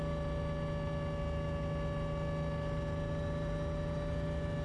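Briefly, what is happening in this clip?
Cabin noise of a Hummingbird helicopter in level flight: the engine and main rotor run steadily, as a heavy low drone with several steady high-pitched whining tones over it, heard from inside the cabin.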